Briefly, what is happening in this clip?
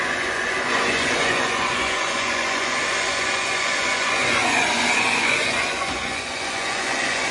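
Handheld gas torch flame hissing steadily while copper pipe joints are heated for soldering, its tone shifting now and then.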